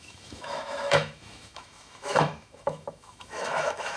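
Hard plastic parts handled on a wooden workbench as a 3D-printed air-amplifier hoop is taken off a blower's outlet pipe: a few sharp clicks and knocks, the loudest about halfway through, with rubbing and scraping between.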